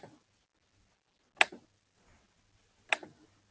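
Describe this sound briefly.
Four faint, sharp clicks, unevenly spaced, over near-silent room tone: clicks from working a computer.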